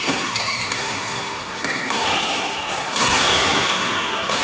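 Badminton rally in an echoing sports hall: sharp racket hits on the shuttlecock and short, high-pitched squeaks of court shoes on the floor as the players move, with the hall noise getting louder about three seconds in.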